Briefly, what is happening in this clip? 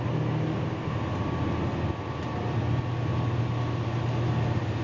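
Steady drone of farm machinery at work.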